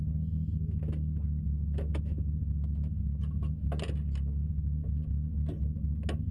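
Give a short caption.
Toyota Celica race car's engine idling steadily, heard from inside the cabin. Over it come a handful of sharp clicks and knocks as the driver's window net is unlatched and dropped.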